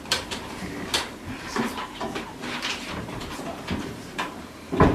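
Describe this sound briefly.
Scattered knocks, clicks and shuffling of people moving about on their feet and around a chair.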